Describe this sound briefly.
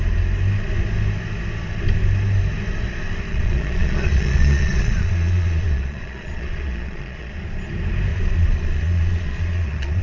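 A Mitsubishi MN Triton 4WD ute's engine running steadily at low speed under load as it crawls up a rock-step climb, a constant low rumble.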